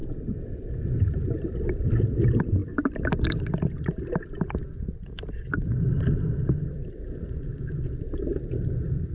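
Underwater ambience picked up by a camera in its housing: a dense low rumble of water with scattered sharp clicks and crackles.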